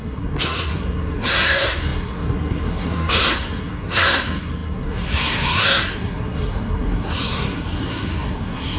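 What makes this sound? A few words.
drone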